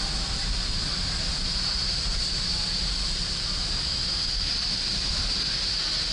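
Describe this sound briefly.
Pad-side audio of a fuelled Falcon 9: short hisses of gas venting off the rocket during propellant loading.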